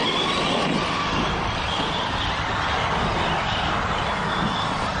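Electric 1/10 RC short-course trucks racing on a dirt track, a motor whine gliding up and down near the start over a steady noisy background.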